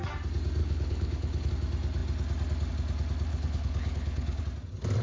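Motorcycle engine idling with an even, quick beat. About four and a half seconds in, the sound cuts to the engine running louder.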